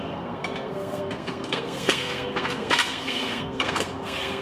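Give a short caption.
Steel car-deadlift lever rig clanking as the rear of a pickup truck is lifted and set down in repeated reps.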